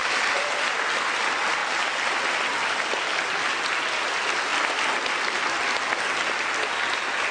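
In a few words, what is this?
applause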